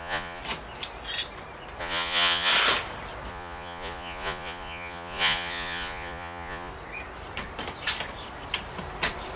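Roofing work on a metal roof: scattered taps and metallic clinks from tools on the sheet-metal panels, with a brief rushing scrape around two and a half seconds in and one sharp metallic bang about five seconds in.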